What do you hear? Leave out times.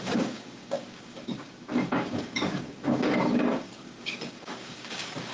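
Kitchen handling sounds: a handful of separate knocks and clatters as a refrigerator door is opened and a bottle is taken out.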